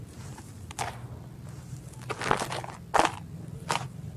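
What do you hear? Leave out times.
Dry red dirt crumbled and crushed by hand in a bucket.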